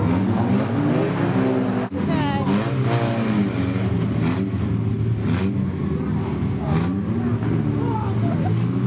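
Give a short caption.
Several banger-racing cars' engines running and revving, the pitch rising and falling as drivers blip the throttle.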